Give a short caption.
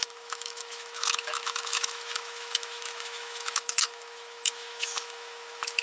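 Quick, irregular clicks, taps and rattles of hand tools and small plastic and metal parts as a Stihl MS170 chainsaw's air filter housing and carburetor are taken off, over a steady high hum.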